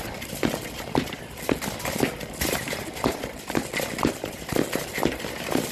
Sound effects > Objects / House appliances
OBJWhled-Samsung Galaxy Smartphone, Footsteps Perspective Shopping Cart Wheels Rolling, Looped Nicholas Judy TDC
A shopping cart rolling from a footsteps perspective. Looped. Recorded at Lowe's.
footsteps, Phone-recording, loop, perspective, foley, shopping-cart, roll